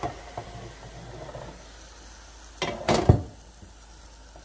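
Raw chicken pieces sizzling in a hot pan as they start to brown in their own fat and juice, with one loud knock of pan or utensil about three seconds in.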